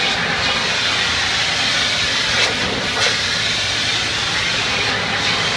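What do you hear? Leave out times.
Pressure washer jet spraying a fabric awning: a steady hiss of high-pressure water spray, with a low steady hum underneath.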